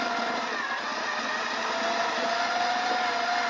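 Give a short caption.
Hand-held electric mixer running steadily with a whining motor, its beaters creaming thick butter and sugar in a glass bowl.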